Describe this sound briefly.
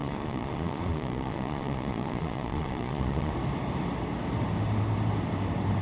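Road noise heard inside a moving car at highway speed: steady tyre roar and engine hum.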